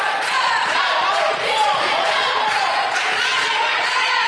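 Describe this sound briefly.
Basketball being dribbled on a hardwood gym floor during play, under a constant mix of voices from players and spectators in a large gymnasium.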